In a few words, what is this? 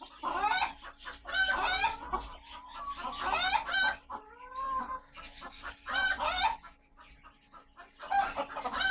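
chicken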